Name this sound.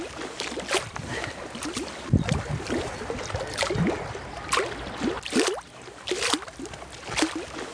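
water lapping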